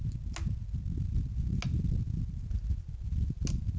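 Wind buffeting the microphone, with three sharp metallic clicks about a second apart as the open breechblock of a .577 Snider rifle is pulled back to work its extractor.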